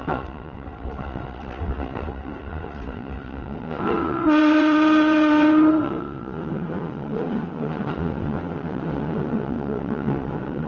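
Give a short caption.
Electric commuter train running along the track.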